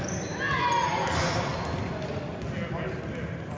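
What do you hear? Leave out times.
Indistinct chatter of several people echoing in a large sports hall, with occasional thuds of a basketball bouncing on the court floor.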